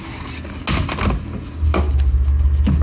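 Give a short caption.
Handling noise from a picture book being moved and its pages turned: a few soft knocks and rustles, with stretches of low rumble.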